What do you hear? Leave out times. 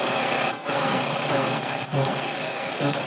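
Hollow-chisel mortising machine running, its square chisel and auger bit plunging again and again into wood to cut a mortise, with a steady motor whine and repeated chopping pulses.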